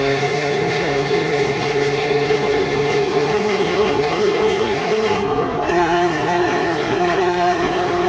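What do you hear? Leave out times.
Porsche 992 GT3's naturally aspirated flat-six running through a Valvetronic Designs valved stainless exhaust with 200-cell headers, heard while driving. Revs climb slowly.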